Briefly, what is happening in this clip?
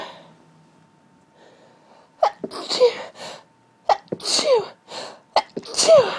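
A run of about four loud, explosive sneezes in quick succession, each with a falling vocal note.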